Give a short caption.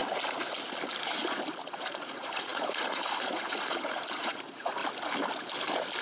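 An American Staffordshire Terrier wading in shallow water and splashing: a run of irregular small splashes and sloshes.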